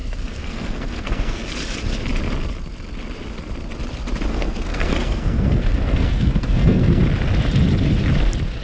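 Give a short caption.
Wind buffeting the microphone on a moving vehicle, a loud rough rushing that surges and eases, with vehicle and road noise beneath.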